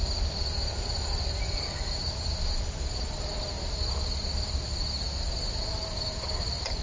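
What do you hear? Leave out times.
Steady, pulsing chirr of summer insects, a two-pitched high drone that keeps going throughout, over a low wind rumble on the microphone.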